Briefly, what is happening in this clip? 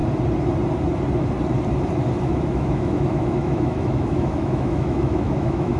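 Steady cabin noise heard inside a Boeing 737-800 in flight: the even rush of air along the fuselage together with the constant hum of its CFM56 turbofan engines, with a low drone that doesn't change.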